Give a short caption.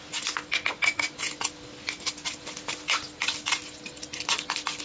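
A wooden pestle pounds eggplant, chillies and seasonings in a clay mortar.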